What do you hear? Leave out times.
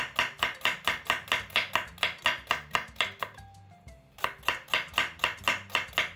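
Knife slicing shallots on a wooden cutting board.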